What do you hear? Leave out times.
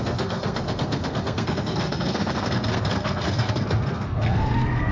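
Twisted Colossus roller coaster train running along its track: a loud, dense, rapid rattle.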